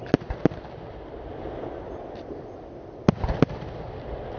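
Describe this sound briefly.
Aerial fireworks display: sharp bangs of bursting shells at irregular intervals.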